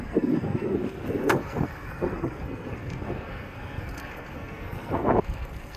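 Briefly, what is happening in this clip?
Wind buffeting the microphone in irregular gusts over the low rumble of an electric mountain bike's tyres rolling along a rough sealed path.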